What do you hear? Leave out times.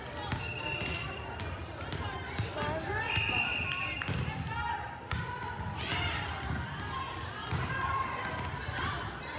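Volleyballs bouncing and being struck in a gymnasium, scattered sharp knocks over constant echoing crowd chatter.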